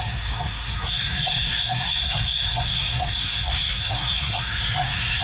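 Outdoor animal and bird calls: a short note repeating about twice a second, joined about half a second in by high chirping calls, over a steady low rumble.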